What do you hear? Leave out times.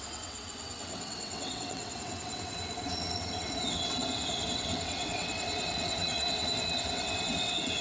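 WDP-4 diesel locomotive hauling a passenger train, its 16-cylinder two-stroke engine giving a steady low drone under several high whining tones.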